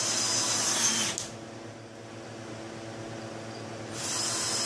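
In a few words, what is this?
cordless drill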